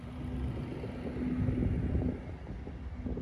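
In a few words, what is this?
locomotive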